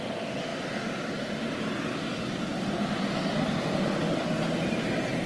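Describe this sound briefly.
John Deere R4045 self-propelled sprayer's diesel engine running steadily as the machine drives across the field at speed, growing louder as it comes closer. A rushing hiss in the upper range swells several times over the engine.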